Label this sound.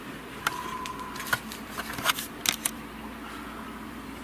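cockatoo claws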